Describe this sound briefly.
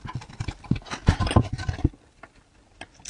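Small metal screw hooks clinking and a wooden board knocking and scraping on a wooden workbench as the hooks are handled and screwed in by hand.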